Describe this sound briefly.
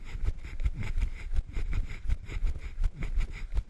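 Wind buffeting a camera microphone carried on a run, with a regular thudding of footfalls and the camera jolting at each stride.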